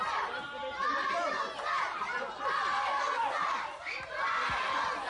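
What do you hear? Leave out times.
Ringside crowd of spectators, many of them children, shouting and yelling in repeated surges, with many voices overlapping.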